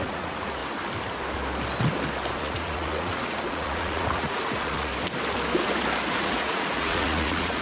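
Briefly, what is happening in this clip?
Whitewater rushing over a rocky river shoal, heard up close from a kayak paddling through the rapid: a steady, even rush of water.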